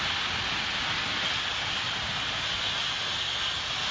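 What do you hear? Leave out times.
Southern Pacific 4449, a GS-4 4-8-4 steam locomotive, venting steam in a loud, steady hiss.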